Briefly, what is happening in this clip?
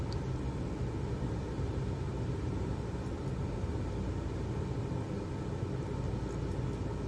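Steady low background rumble with a hum, unchanging throughout.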